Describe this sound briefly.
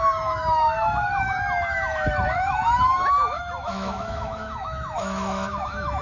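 Several fire-truck sirens sounding at once.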